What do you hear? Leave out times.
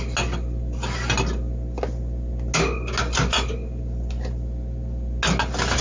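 Glass mason jars of home-canned food being handled on wire pantry shelving, clinking and knocking against each other and the shelves in irregular clanks, some in quick clusters, over a steady low hum.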